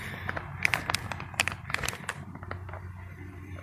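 Foil pouch of motor oil crinkling in faint, scattered clicks as it is squeezed to empty the oil into an engine's oil fill port.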